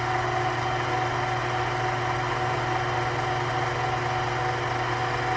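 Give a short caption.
Mini metal lathe running.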